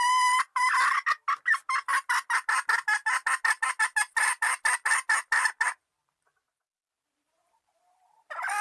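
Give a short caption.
A red junglefowl hen cackling: a drawn-out call rising in pitch.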